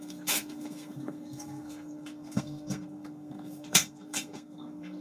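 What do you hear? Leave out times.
Paper and a ruler being handled on a wooden table: a few light taps and knocks with faint rustling.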